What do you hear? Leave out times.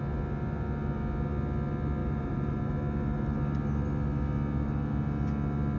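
Airbus A320 turbofan engines running steadily in the climb, heard inside the cabin beside the engine: a constant low rumble with several steady whining tones layered over it.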